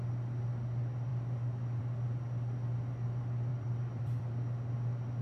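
Steady low hum with an even hiss of background room noise, no speech.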